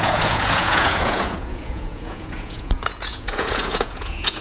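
A hissing rush for the first second and a half, then metal hand tools clinking and clicking in scattered bursts against the motorcycle's metal parts, with ratchet-like clicks and one sharp clink a little under three seconds in.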